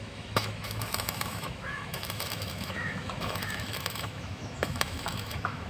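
Arc welder tack-welding a steel C-channel frame: the arc crackles and sputters in several short bursts of about a second each, with a couple of sharp snaps. Crows caw faintly in the background.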